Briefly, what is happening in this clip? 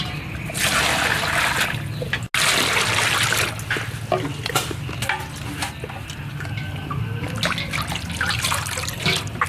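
Water splashing and trickling as a whole plucked chicken is rubbed and rinsed by hand in a metal basin, with water poured over it from a plastic bowl.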